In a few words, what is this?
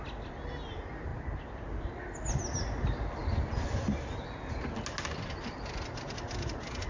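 bird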